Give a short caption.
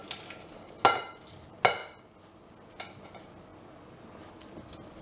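Kitchen tongs clinking against a large stainless steel stockpot several times, sharp ringing knocks, as lamb shanks are shifted about in the stock.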